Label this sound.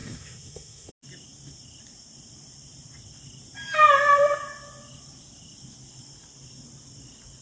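dog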